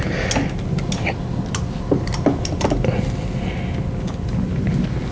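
Handling noise: scattered light clicks and knocks as the camera and studio gear are moved and set down, over a faint steady low hum.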